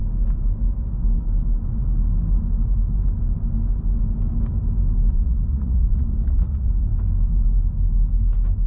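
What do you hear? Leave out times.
In-cabin sound of a Skoda Scala with the 1.5 TSI four-cylinder turbo petrol engine driving on a wet road. A steady low rumble of engine and tyre noise runs throughout.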